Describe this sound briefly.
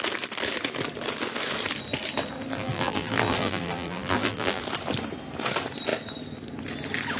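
Clear plastic garment packets crinkling and rustling continuously as a packaged hoodie is handled and unpacked by hand, a dense run of small crackles.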